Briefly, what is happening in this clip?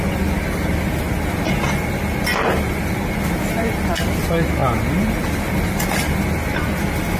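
Occasional clinks and knocks of a metal ladle and a small bowl against a stainless steel mixing bowl as seasonings are added, about six in all.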